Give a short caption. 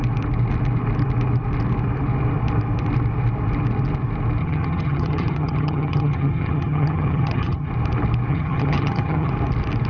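Steady, loud wind rush over an action camera's microphone on a moving bicycle, mixed with tyre and road noise, with frequent small clicks throughout.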